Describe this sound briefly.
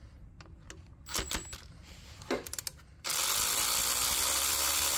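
A few sharp metal clicks as the socket goes onto the bolt.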